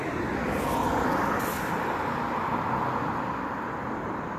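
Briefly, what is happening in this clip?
Cars passing on a wet road, their tyres hissing on the wet asphalt.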